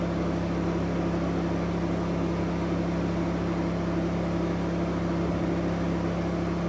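Steady, unchanging machine hum with a low drone, like a running fan or cooling unit.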